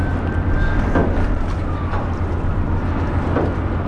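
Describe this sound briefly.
Scattered metallic clanks and knocks from the steel of the tug-barge unit Defiance and Ashtabula as it passes.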